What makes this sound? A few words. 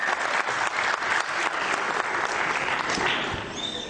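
applause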